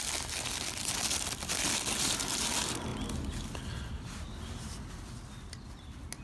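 Paper wrapping crinkling and rustling for about three seconds as a pocketknife is unrolled from it. After that it goes quieter, with a few faint light clicks as the knife is handled.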